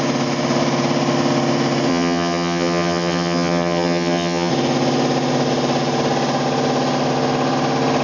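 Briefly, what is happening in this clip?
Homemade drum sander running on a small 80-watt electric motor, a steady hum and whir from the motor and sandpaper drum as a board is fed under it. The motor is badly underpowered for the job: it barely comes up to speed, where at least a kilowatt is wanted.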